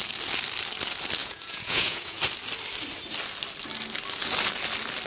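Shiny plastic packaging crinkling and rustling in irregular bursts as hands handle it.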